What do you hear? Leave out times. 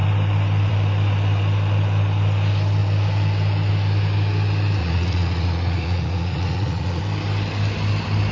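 Farm tractor's engine running steadily under load as it drives a PTO-powered Hardee rotary cutter mowing pasture grass.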